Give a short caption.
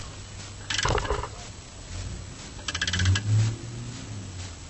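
Metal hand tools clinking on the clutch pressure plate bolts.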